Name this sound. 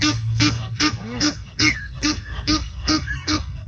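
goose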